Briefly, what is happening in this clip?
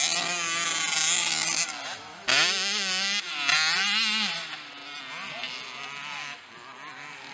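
Small motocross bike engines revving up and down hard as the mini bikes race over the dirt track.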